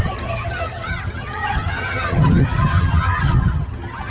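Several overlapping shouts and calls from soccer players and onlookers, none of them clear words. Under them runs a low, uneven rumble on the microphone that is loudest a little past halfway.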